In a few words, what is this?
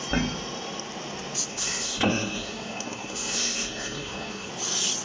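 vegetable peeler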